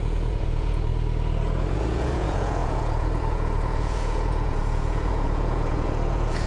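Motorcycle engine running at low revs while rolling slowly: a steady low drone whose note shifts slightly about two seconds in.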